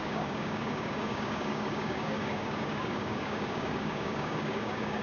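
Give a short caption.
Steady diesel engine drone of fire engines idling with their pumps connected, under a constant wash of engine and road noise.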